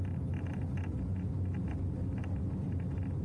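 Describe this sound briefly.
Motorboat under way at steady cruising speed: a constant low engine drone with a fluttering rush of wind and water over it.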